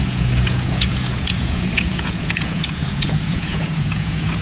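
A steady low motor drone, a little louder at the start, with light clicks and clinks of dishes and utensils scattered irregularly through it.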